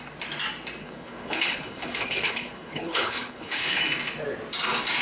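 Metal tools and parts clinking and clattering in irregular bursts, with some short metallic ringing, louder in the second half.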